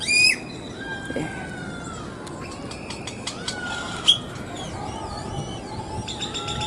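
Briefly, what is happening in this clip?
Male great-tailed grackle calling in courtship.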